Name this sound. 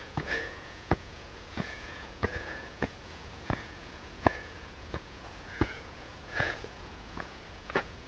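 footsteps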